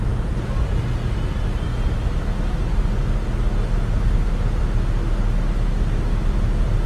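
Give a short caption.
Tour boat's engine running steadily under way, a low drone mixed with water rushing along the hull and wind.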